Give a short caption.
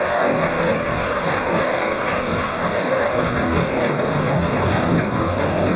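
Steady din of a large arena crowd, many voices blending into one even noise.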